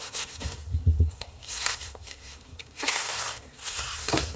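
Kitchen knife cutting through napa-cabbage kimchi: a series of irregular wet, crunchy cuts.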